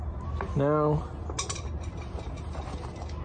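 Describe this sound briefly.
A few light, sharp metallic clinks of hand tools and small steel parts being handled, over a steady low rumble.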